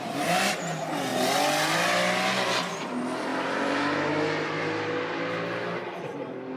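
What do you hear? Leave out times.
Turbocharged E46 BMW M3's straight-six engine at full throttle from a drag-strip launch, its pitch climbing and dropping back at each upshift. It is loudest just after the launch and grows fainter as the car pulls away down the track.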